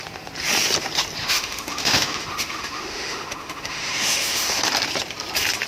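Mango leaves rustling as a hand pushes through and handles the branches, in several soft swishes a second or two apart.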